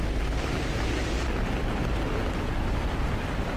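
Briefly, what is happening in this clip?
Steady rain on wet pavement and road.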